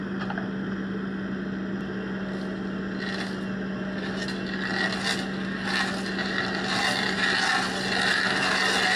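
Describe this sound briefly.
A backhoe loader's engine hums at a steady pitch while a Dipperfox SC600 stump crusher on its arm cracks and scrapes through a tree stump.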